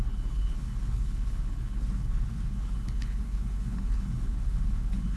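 Steady low background rumble, with a few faint clicks and ticks from fingers handling an antenna wire and a remote-control receiver's plastic enclosure, about three seconds in and again near the end.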